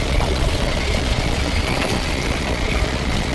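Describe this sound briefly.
Steady soft water ambience, a rain-like patter and trickle over a low rumble.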